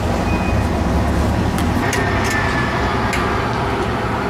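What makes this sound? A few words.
truck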